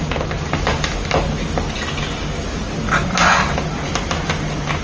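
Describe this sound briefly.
Scattered clicks and taps.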